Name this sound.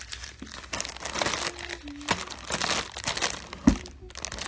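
plastic packaging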